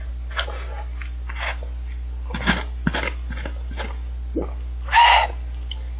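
Eating sounds from a cup of instant noodles: scattered light clicks of wooden chopsticks against the styrofoam bowl and soft chewing, with one louder short slurp near the end.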